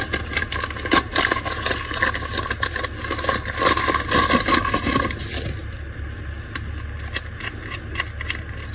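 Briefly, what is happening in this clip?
Hands handling radiator valve fittings and a plastic valve cap: scattered small clicks and scrapes.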